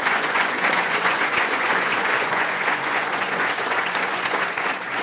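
Audience applauding: a dense, steady clapping of many hands that begins to die away near the end.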